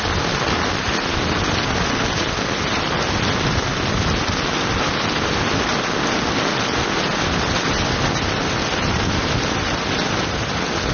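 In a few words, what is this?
rain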